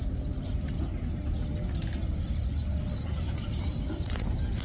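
Wind buffeting the microphone as a steady low rumble, with two faint clicks near the end.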